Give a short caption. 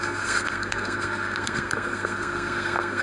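Steady low hum with a faint hiss, broken by scattered sharp clicks and taps.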